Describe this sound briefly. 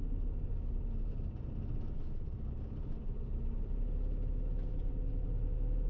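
Bus engine and road rumble heard from inside the moving cabin, steady and loud.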